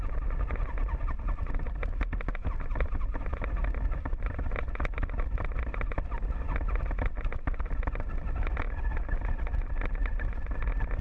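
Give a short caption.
Onboard sound of a radio-controlled scale crawler driving over a rough dirt trail: a steady motor and gear whine over a constant deep rumble, with many small clicks and rattles from the chassis.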